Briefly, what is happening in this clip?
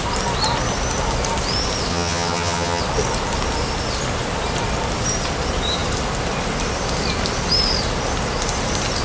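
Stock nature-sound recording of small birds chirping in many short, high calls over a steady background noise.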